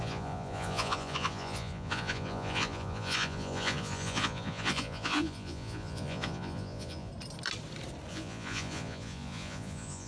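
Handling noise of a plastic LifeStraw filter bottle being lowered to the water: a run of light clicks and knocks over a steady rustle, with one sharp click about seven and a half seconds in, the loudest sound.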